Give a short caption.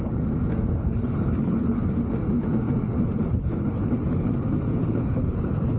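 Harley-Davidson Pan America V-twin engine running steadily while the bike is ridden, mixed with a rumble of wind and road noise.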